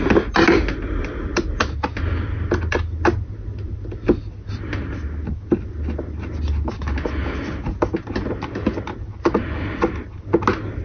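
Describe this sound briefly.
A Phillips screwdriver driving the handle screws into the plastic body of a Bissell upright vacuum: quiet, irregular small clicks and scrapes of the bit turning in the screw heads and the plastic parts shifting.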